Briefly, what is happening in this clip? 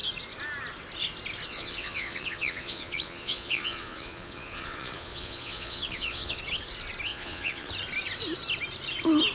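Morning birdsong: many birds chirping and twittering together.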